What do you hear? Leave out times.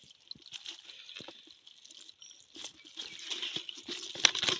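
Hands working a wet mesh net bag over a plastic bucket of live crabs, eels and small fish: rustling, scraping and small knocks against the bucket.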